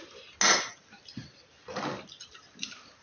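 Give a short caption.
Eating sounds at a shared meal: irregular clinks and taps of serving spoons and fingers on china plates and bowls, with chewing.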